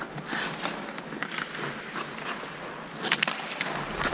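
Ice skate blades hissing and scraping on rink ice as a skater glides and strides, with a few sharp clacks, the loudest a close pair a little over three seconds in.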